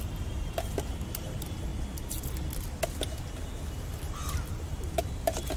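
Scattered light clicks and taps of plastic toys and a plastic scoop being handled, over a steady low rumble.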